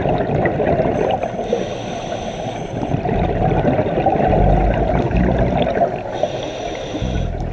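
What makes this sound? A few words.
scuba bubbles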